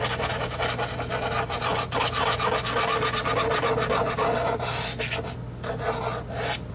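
Plastic nozzle of a white glue squeeze bottle scraping across cardboard as glue is drawn out in squiggly lines: a continuous scratchy rubbing that breaks into a few short strokes about four and a half seconds in and stops about a second before the end.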